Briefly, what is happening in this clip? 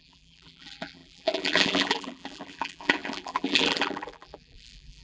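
Empty plastic bottles clattering and sliding out of an aluminium cooking pot tipped over onto grass, in several bursts.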